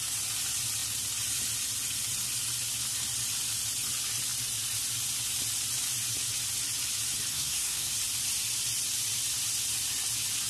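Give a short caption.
Pork belly slices (samgyeopsal) sizzling steadily in their own rendered fat in a frying pan, an even hiss throughout.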